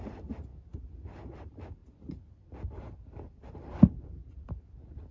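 Irregular scratching and scraping on a rug, with scattered light ticks and one louder knock about four seconds in.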